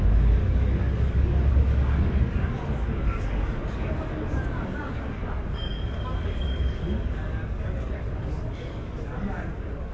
berlin: kottbusser tor - the city, the country & me: balcony nearby café kotti
night ambience
the city, the country & me: may 16, 2013
Berlin, Germany